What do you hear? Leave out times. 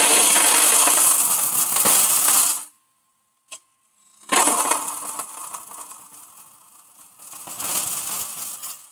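Hollowing tool cutting inside a Holm oak hollow form spinning on a wood lathe: a hissing scrape of wood being cut.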